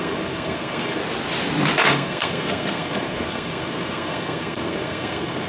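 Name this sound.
lap steel guitar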